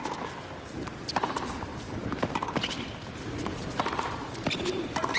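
Tennis rally on a hard court: rackets strike the ball and the ball bounces, in sharp knocks about once a second as the ball goes back and forth.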